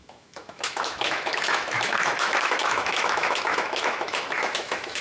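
Audience applauding: many hands clapping, starting about half a second in and stopping abruptly just before the end.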